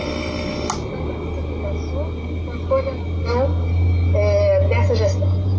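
A toggle switch clicks once about a second in, then a crystal radio plays a faint AM broadcast voice over a steady low hum. The wave trap has been switched out and the station comes back.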